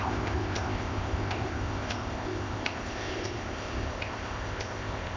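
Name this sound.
relay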